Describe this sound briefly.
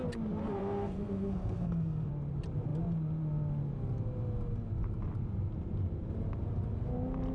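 Ferrari F355's 3.5-litre V8 heard from inside the cabin under hard driving. Its note dips with a couple of quick rev blips.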